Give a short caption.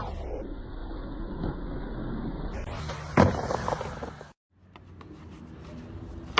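Skateboard wheels rolling on a Skatelite-surfaced wooden mini ramp, with one sharp clack. After a brief cut, a skateboard makes several sharp clacks as its tail and wheels strike concrete during flatground tricks.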